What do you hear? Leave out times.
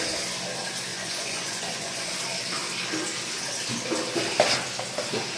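Aquarium water bubbling and running steadily, with a few brief splashes.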